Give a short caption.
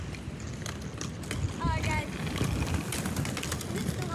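Children's voices calling out during a street-hockey game, with sharp clacks of hockey sticks and ball on pavement.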